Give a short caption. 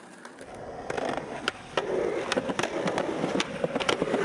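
Skateboard wheels rolling on concrete, with the sharp clacks of the board being popped and landed several times.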